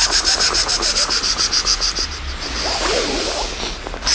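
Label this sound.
fur scratching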